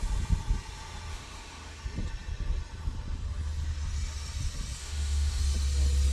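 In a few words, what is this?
steam locomotive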